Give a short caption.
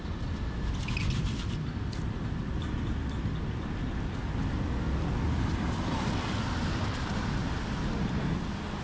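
Steady low rumble of road traffic on a rainy street.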